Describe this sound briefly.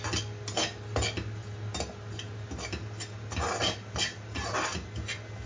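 Perforated steel spoon scraping and stirring desiccated coconut around a dry metal kadai as it is dry-roasted without oil, with irregular scrapes and clinks of metal on metal over a steady low hum.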